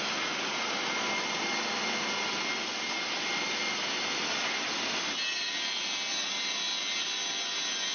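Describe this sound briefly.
Circular edge-trimming saws cutting magnesium oxide (MgO) boards on a production line: a loud, steady, hissing machine noise with a high whine.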